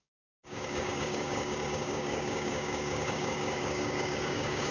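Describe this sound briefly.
A few faint clicks.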